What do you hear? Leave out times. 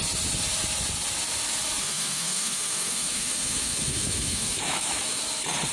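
Corona treating machine running.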